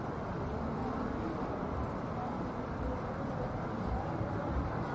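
Steady urban background noise: an even low rumble with no distinct events.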